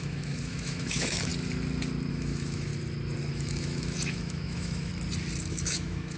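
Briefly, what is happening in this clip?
Footsteps crunching on dry leaf litter and twigs, with a few sharp crackles, over a steady low hum.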